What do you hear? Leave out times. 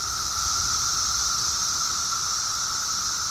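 Dense chorus of Brood X periodical cicadas (red-eyed Magicicada): a steady high, hissing buzz with a steady lower whine beneath it.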